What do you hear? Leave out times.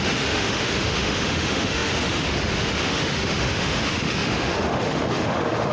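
Floodwater discharging through a dam's open spillway gates.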